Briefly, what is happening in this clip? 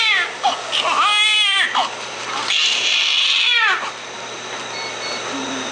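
Newborn baby crying in four short, high wailing bursts.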